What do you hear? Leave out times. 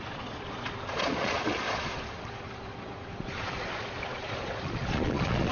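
A person diving head-first into a swimming pool.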